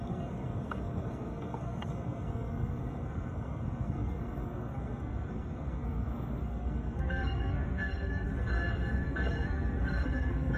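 Amtrak train with an ACS-64 electric locomotive standing at a station platform, giving a steady low rumble and hiss. About six and a half seconds in, the sound grows louder and a repeating high ringing tone starts, pulsing a little under twice a second.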